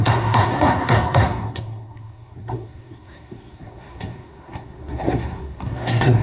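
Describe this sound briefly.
Metal hand tools knocking and scraping inside a top-load washing machine's plastic agitator while working at the rusted bolt at its base.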